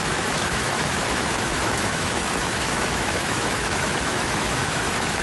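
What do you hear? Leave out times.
Steady rain: an even hiss of many drops, with a few single drop ticks standing out here and there.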